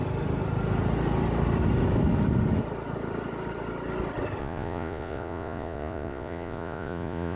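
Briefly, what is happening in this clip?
Motor scooter running while being ridden.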